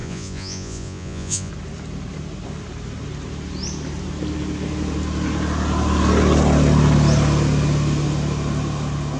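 A motor vehicle passing: its engine and tyre noise build to a peak about six and a half seconds in, then fade. A bird gives short rising chirps every few seconds, and there is one sharp click just under one and a half seconds in.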